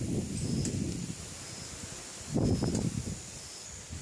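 Handling noise as a phone camera is moved and turned around, with rustling: a low, uneven rumble and a louder scuff about two and a half seconds in.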